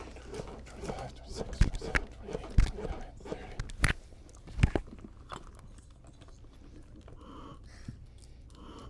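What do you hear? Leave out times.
Handling noise around a CPR training manikin.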